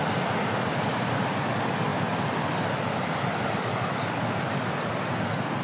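Ocean surf washing steadily over rocks, a continuous wash with no single wave standing out. A few faint high chirps sound above it.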